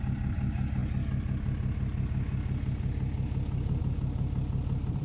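Ram 2500 pickup's Cummins turbo-diesel inline-six running at low revs as the truck tows a travel trailer slowly at walking pace, a steady low engine sound with an even pulse.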